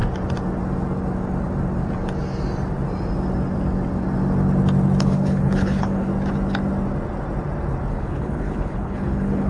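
Car cabin at highway speed: a steady engine drone over continuous tyre and road noise, heard from inside the moving car.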